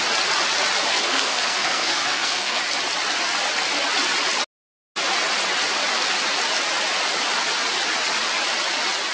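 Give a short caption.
Steady rain falling on forest leaves, an even hiss with no single drops standing out.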